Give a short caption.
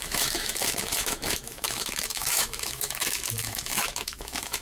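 Shiny plastic wrapper of a football trading-card pack crinkling and tearing in the hands as the pack is ripped open.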